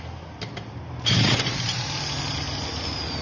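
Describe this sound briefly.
Small grass-cutter engine being cold-started by spinning its starter hub with an electric drill.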